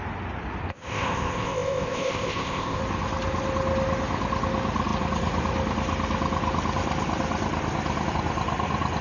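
Inboard engine of a small wooden junk-style motor boat running steadily as it motors past: a steady hum with a clear engine tone. The sound breaks off briefly about half a second in.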